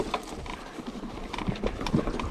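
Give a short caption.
Mountain bike rolling downhill on a dirt trail: tyres crunching over loose ground, with frequent clicks and rattles from the bike and wind rumbling on the microphone.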